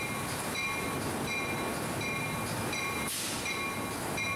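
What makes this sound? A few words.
train bell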